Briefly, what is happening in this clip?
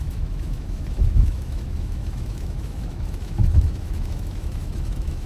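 Steady low road and tyre rumble inside a Tesla's cabin on a rain-soaked highway.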